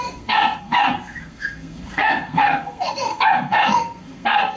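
A puppy barking repeatedly: about eight short, sharp barks, several coming in quick pairs.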